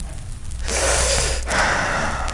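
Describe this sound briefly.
A man's heavy, gasping breaths, several of them in turn.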